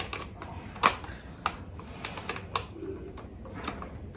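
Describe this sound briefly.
Irregular clicks and knocks of hard plastic as hands handle and work on a Nerf blaster's parts, about a dozen sharp taps spaced unevenly.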